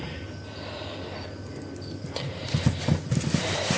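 Spray bottle misting water over the leaves of a stick insect enclosure: a soft hiss for about the first two seconds, then a few soft knocks and rustles of handling near the end.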